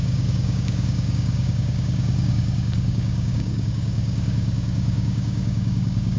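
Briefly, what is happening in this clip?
The 1968 Ford Fairlane's 289 V8 idling steadily, with an even, rapid exhaust pulse.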